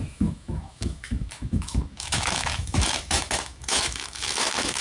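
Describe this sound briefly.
Soft low knocks.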